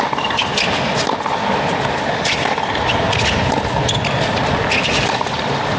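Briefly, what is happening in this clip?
Tennis rally on a hard court.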